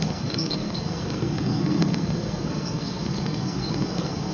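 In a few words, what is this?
wind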